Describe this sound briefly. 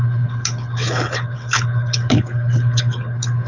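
Close-up chewing and mouth sounds of someone eating green mussels with rice, with sucking sounds as the meat is drawn from the shells and many sharp clicks of the shells being handled.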